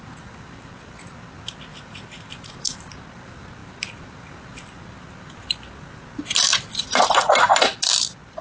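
A hex key working small screws out of a 3D printer's sheet-metal carriage plate. Faint scattered ticks come first, then past the middle a quick run of sharp metal clicks and scrapes lasting about two seconds.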